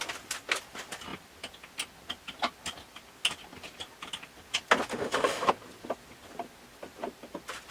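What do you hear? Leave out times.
Light, irregular clicks and taps of hand work on a harpsichord's wooden register and its adjustment screws as they are turned one by one.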